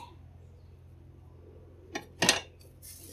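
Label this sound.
cleaver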